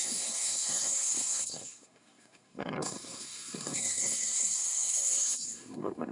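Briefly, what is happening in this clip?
Handheld power tool running under load in two long runs.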